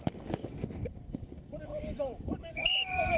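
Outdoor football practice: a few sharp knocks and taps early on, then players and coaches shouting, with one loud shout near the end.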